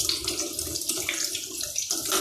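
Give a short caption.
Kitchen tap running into a sink.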